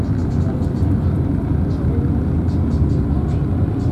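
Steady low rumble of outdoor background noise, with faint short high ticks scattered through it.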